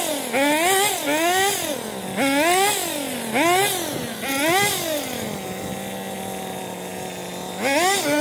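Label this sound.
tiller engine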